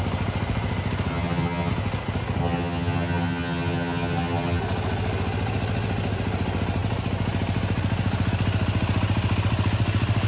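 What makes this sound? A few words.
motorcycle engine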